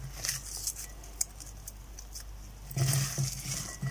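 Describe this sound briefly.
Sliced red onions being rubbed and tossed by hand in a glass mixing bowl with chopped herbs and chilli.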